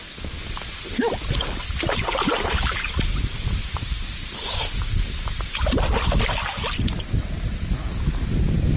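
Water splashing and sloshing at a landing net held at the surface, in two bouts, as a trout is brought into the net. A low wind rumble runs underneath.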